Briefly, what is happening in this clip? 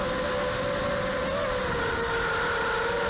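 Racing quadcopter's four Xnova 2204 2300kv brushless motors spinning HQ 5040 triblade props, whining steadily, picked up by the camera on the frame.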